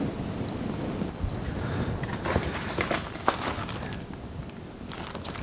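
Hands rummaging in a cardboard box of plastic-cased (CGC-slabbed) comic books: a string of light clicks and knocks of the hard plastic cases, with some rustling, mostly in the middle of the stretch.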